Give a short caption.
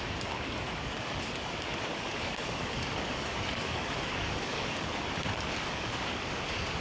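Steady rolling rumble and rattle of a dryland scooter's tyres on a dirt and gravel track at speed, with wind on the microphone.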